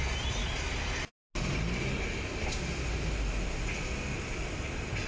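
Car engine running at low speed with a steady low rumble, heard from inside the cabin; the sound drops out completely for a moment about a second in.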